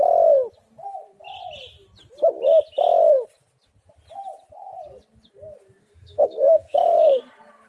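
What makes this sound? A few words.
dove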